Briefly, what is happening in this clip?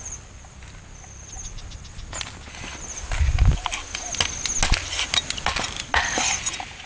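A cleaver chopping a raw whole chicken apart on a wooden chopping block.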